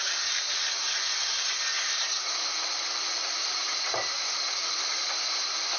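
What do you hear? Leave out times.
Sawmill band saw running and cutting lengthwise through a crooked log: a loud, steady hiss with a high whine held over it.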